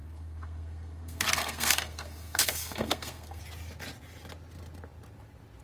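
Two short bursts of rustling or crinkling, as of a loose item or packaging being handled, over a low steady hum that fades near the end.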